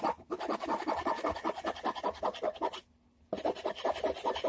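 Quick back-and-forth hand scraping strokes, several a second, of an abrasive tool against the edge of a wooden Stratocaster-style guitar body as it is rounded over. The strokes stop for about half a second around three seconds in, then carry on.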